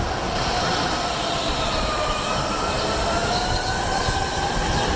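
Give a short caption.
Onboard an electric rental go-kart at racing speed.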